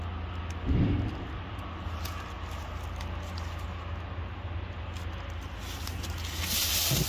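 Light clicking and shuffling of a stack of paper trading cards handled in gloved hands, over a steady low rumble, with a short low sound about half a second in. Near the end a thin plastic bag starts to rustle.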